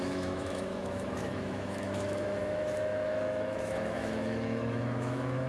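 Alfa Romeo 4C's turbocharged four-cylinder engine pulling as the car accelerates, its pitch climbing slowly, easing off about four seconds in and climbing again near the end.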